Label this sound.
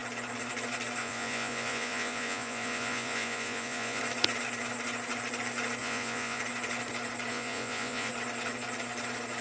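hum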